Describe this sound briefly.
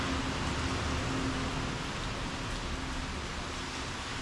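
Heavy rain falling on a city street while a vehicle drives past on the wet road.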